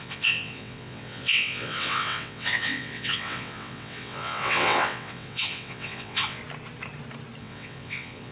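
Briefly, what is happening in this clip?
Close-up eating of crispy cheesy birria tacos: chewing and biting with wet mouth sounds, scattered sharp clicks of the spoon and dishes.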